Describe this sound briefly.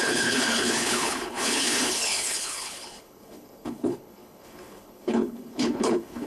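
Cordless drill boring into a small wooden block: a brief trigger blip.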